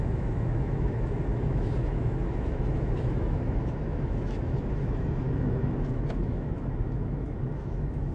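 Steady low rumble of a car driving on an asphalt road, heard from inside the cabin: engine and tyre noise at a constant cruising speed.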